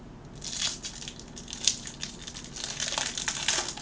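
Foil wrapper of a Bowman Draft baseball card pack crinkling as it is picked up and pulled open by gloved hands. The crinkling starts about half a second in and goes on irregularly, with one sharp crackle near the two-second mark.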